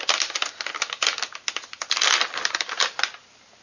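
Plastic treat pouch crinkling as it is handled and opened: a run of sharp crackles, loudest about two seconds in, stopping shortly before the end.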